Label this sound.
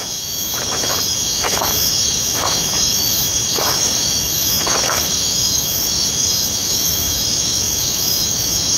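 cricket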